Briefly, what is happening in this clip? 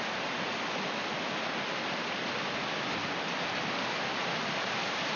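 Fast-flowing river rushing over rapids: a steady, even rush of whitewater that holds the same level throughout.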